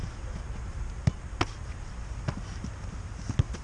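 Football thuds in a goalkeeper handling drill on artificial turf: a sharp thud of the ball being struck or caught about a second in, a smaller knock just after, and another loud thud near the end as the keeper goes down to gather the ball. A low rumble runs underneath.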